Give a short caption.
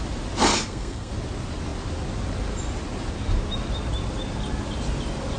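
Outdoor ambience with a steady low rumble.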